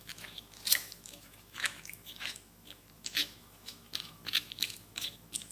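A wooden spoon stirring raw waffle-cut potato slices in a glass bowl of water: irregular, sharp, crisp clicks and crunches as the firm slices knock and slide against each other and the bowl.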